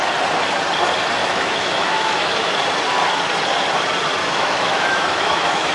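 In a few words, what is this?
background noise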